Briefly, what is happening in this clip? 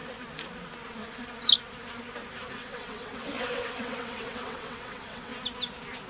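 Newly hatched chicks peeping in short, high, scattered chirps, singly and in little runs, over a steady buzzing hum.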